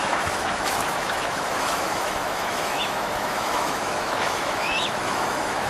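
Steady outdoor hiss beside the water with a few short bird chirps scattered through it: one near the start, one in the middle and one near the end.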